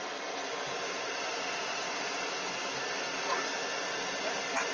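Hand-held hair dryer blowing steadily, with a sharp click shortly before the end.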